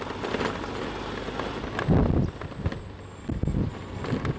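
Motorbike running at low speed, with wind rumbling on the microphone and a couple of low buffets about two seconds and three and a half seconds in.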